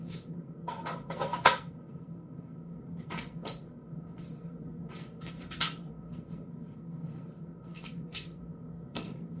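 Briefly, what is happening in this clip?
Irregular clicks, clacks and knocks of camera support gear being handled and mounted: a slider and fluid video head set onto a tripod, quick-release clamps snapping and locking into place. A few denser runs of clacks stand out.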